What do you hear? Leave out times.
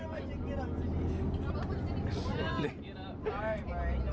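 Several young people's voices talking and calling out at once inside a moving bus, over the steady low drone of its engine and road noise.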